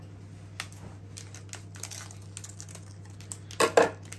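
Light clicks and rustles of handling, then a short, loud crinkling burst about three and a half seconds in as a plastic spice sachet is cut open with a blade. A steady low hum runs underneath.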